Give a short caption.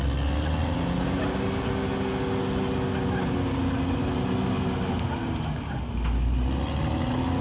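CAT D6R crawler bulldozer's diesel engine working under load while pushing dirt.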